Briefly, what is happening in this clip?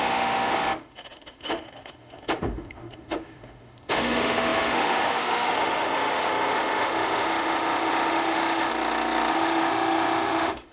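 Breville 800ESXL espresso machine's pump buzzing as it pushes water through the empty group head into a glass mug.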